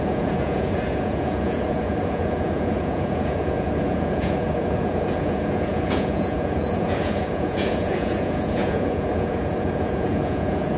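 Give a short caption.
Steady, loud background rumble of an eatery's room noise, unbroken throughout.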